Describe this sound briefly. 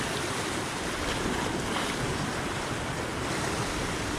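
Sea surf washing and breaking on a rocky shore, swelling louder a few times as waves come in, with wind buffeting the microphone.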